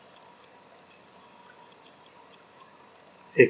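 Computer mouse button clicks: three soft pairs of short clicks, two near the start and one near the end.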